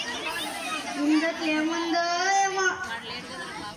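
A child's voice over a stage microphone and loudspeakers, speaking and then drawing out one long held syllable about a second in, with crowd chatter behind.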